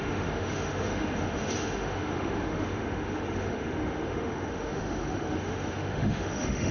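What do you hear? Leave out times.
JR DD200 diesel-electric locomotive running in a rail yard: a steady engine drone with wheel and rail noise.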